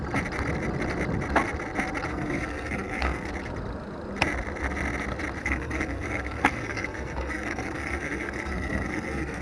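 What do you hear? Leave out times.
A 2020 Trek Dual Sport 4 bicycle being ridden: its drivetrain ticks and rattles mechanically over steady tyre and wind noise. Scattered sharp clicks and knocks come at irregular intervals.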